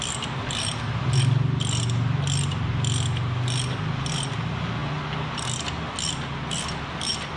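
Hand socket ratchet clicking in short bursts, about two a second, as a frame-slider bolt is driven in, over a steady low hum. Near the end the sound cuts out abruptly for a moment.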